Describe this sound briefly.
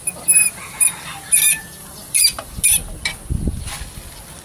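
Metal hand tools clicking and clinking against the bolts of a scooter's CVT cover as they are tightened with a T-handle wrench.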